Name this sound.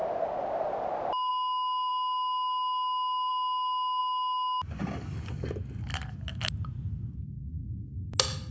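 test tone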